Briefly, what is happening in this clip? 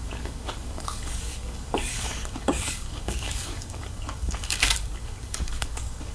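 Chewing a mouthful of cooked vegetables, with scattered soft clicks and taps as a wooden fork picks food off a plate.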